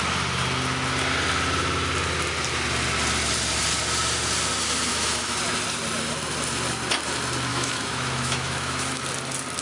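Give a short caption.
Bitimec single-brush wash machine running.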